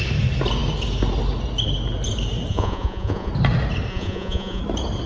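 Tennis doubles rally on a hard court: a series of sharp racket-on-ball hits, the loudest right at the start, with short high squeaks of sneakers on the court between them.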